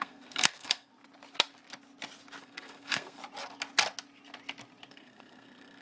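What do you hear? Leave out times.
Clear plastic packaging insert clicking and crackling as it is handled and pried apart to free a phone case.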